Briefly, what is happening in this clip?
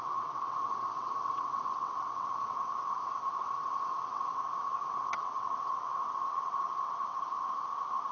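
Mass chorus of 13-year periodical cicadas (Brood XIX): a loud, steady, unbroken whine, with a few faint clicks.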